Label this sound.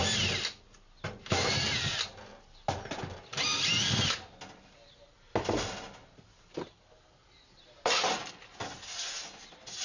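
cordless drill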